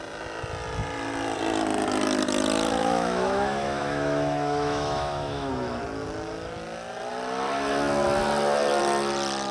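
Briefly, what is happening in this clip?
Propeller and motor of a radio-controlled 3D aerobatic model plane in flight, the buzz rising and falling in pitch again and again as the throttle changes and the plane swoops past.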